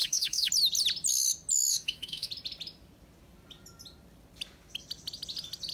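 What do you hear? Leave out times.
Himalayan (grey-crowned) goldfinch singing: long phrases of fast, high twittering and trilling, broken by short pauses.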